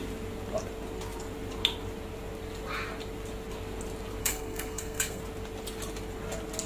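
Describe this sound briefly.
Scattered sharp clicks and cracks of steamed crab shells being broken and picked apart by hand while eating, about five in all, over a steady low hum.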